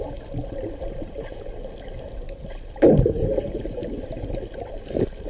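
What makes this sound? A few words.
water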